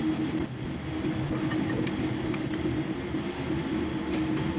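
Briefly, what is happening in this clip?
A steady low mechanical hum with scattered sharp clicks and taps from a socket ratchet on the transmission oil pan bolts.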